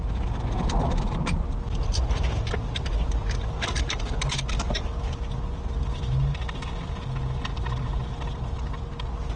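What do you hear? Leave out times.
Hand work on a car's transmission drive flanges from underneath.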